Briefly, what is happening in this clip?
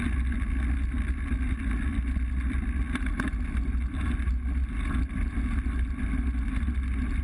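Mountain bike's knobby tyre rolling over a gravel forest road, with a steady heavy wind rumble on the microphone.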